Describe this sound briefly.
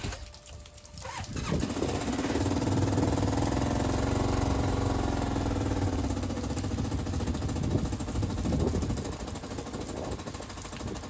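A 2012 CFMoto Terralander 500 ATV engine cold-starting.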